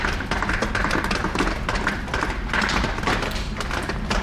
Kl.Steinstr., Halle (Saale), Deutschland - rain percussion on plastic cover
Kleine Steinstr., Halle, rain drops falling on a plastic cover in front of a very old house, cold, wet and quiet Monday evening.
(Sony PCM D50, Primo EM172)
Halle (Saale), Germany, 24 October 2016